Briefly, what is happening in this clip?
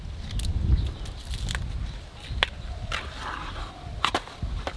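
Tough outer sheaths being peeled by hand off fresh bamboo shoots: sharp snaps and crackles, about six of them, as the layers split and tear away, over a low rumble.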